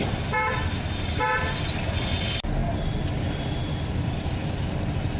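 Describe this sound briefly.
Road traffic heard from a moving vehicle.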